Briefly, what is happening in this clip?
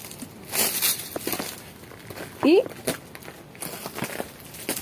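Footsteps crunching on dry leaves and gravel.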